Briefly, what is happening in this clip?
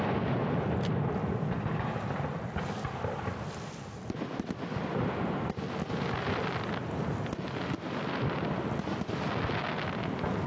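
Fireworks display: aerial shells bursting one after another, a dense, almost unbroken run of bangs and booms.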